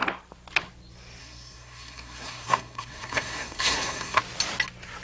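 A wooden rafter board being handled and shifted: scattered wooden knocks and scraping, then a louder clatter near the end as the board is set down. A faint steady low hum runs underneath and stops just before that clatter.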